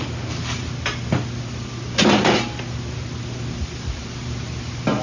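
Air fryer basket drawer being pulled out of its housing: a plastic scrape a little over two seconds in, with a few light clicks and knocks of handling around it.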